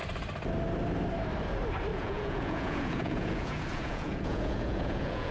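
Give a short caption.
Go-kart engine running.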